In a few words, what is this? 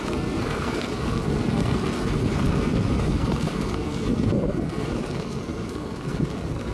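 wind noise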